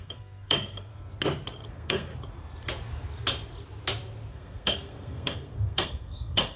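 Hand hammer striking a carving chisel into a block of stone: sharp, evenly spaced blows, about one and a half a second, in a steady working rhythm.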